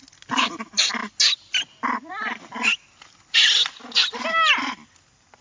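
Long-tailed macaques screaming in a scuffle: a rapid run of harsh screeches and short rising-and-falling squeals that stops about four and a half seconds in.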